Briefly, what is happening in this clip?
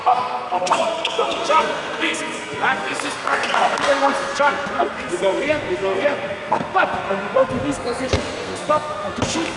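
Handballs bouncing on a wooden sports-hall floor as players dribble, a series of short sharp bounces, with voices talking in the hall throughout.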